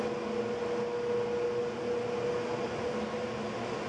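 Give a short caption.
Cable car power house winding machinery running: the big drive wheels and haul cables turning over their sheaves make a steady mechanical drone with a constant hum.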